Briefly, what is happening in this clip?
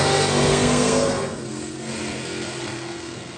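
Drag-race car engines revving hard, with a run of short sharp throttle bursts.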